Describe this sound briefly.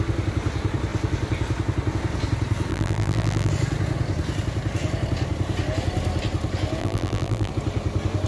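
Truck and motorcycle engines running steadily as heavy sugarcane trucks come down a steep road.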